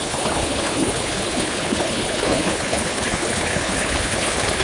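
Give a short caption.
Shallow stream rushing and splashing over and between rocks.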